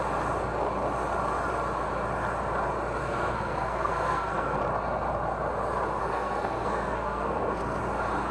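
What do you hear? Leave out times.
13-horsepower engine-driven high-pressure sewer jetter running, with a loud, dense rush of high-pressure water under the engine's steady hum.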